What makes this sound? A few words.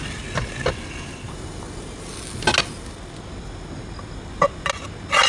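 cookware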